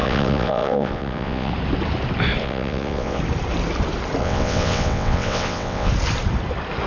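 Feet kicking and wading through a shallow, fast-flowing river, splashing and churning the water, over running water and wind buffeting the microphone. The splashing grows louder about four and a half seconds in and eases off a second and a half later.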